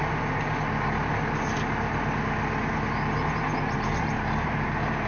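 JCB 3DX backhoe loader's diesel engine running steadily at an even speed, with no revving or breaks.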